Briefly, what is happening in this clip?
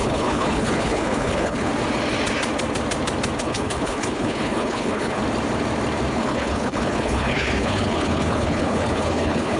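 Sulzer 6AL 25/30 six-cylinder diesel generator running steadily.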